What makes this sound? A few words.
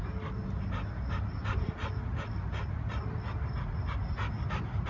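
dog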